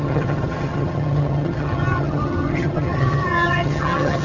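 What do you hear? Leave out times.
Steady drone of automatic car wash machinery heard from inside the car's cabin, a low hum with a held tone.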